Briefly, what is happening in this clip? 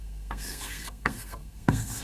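Chalk writing on a chalkboard: faint scratching strokes with a few light taps of the chalk against the board as small circles are drawn.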